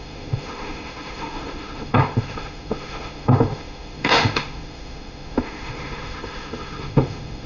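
Pen writing on paper, a faint scratching in short stretches, with about five sharp knocks spread through, the loudest sounds.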